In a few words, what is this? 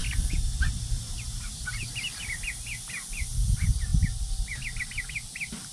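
chicken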